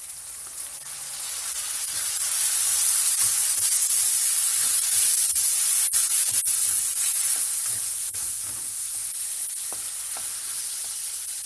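Pork pieces frying in hot oil in a metal wok with sautéed tomato and onion, a steady sizzle that swells a couple of seconds in. A spatula stirs and scrapes through it, with a few sharp clicks.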